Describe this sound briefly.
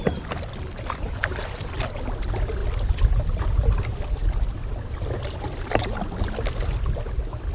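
Kayak paddling: paddle strokes dipping and splashing in the river, with wind buffeting the microphone as a low rumble.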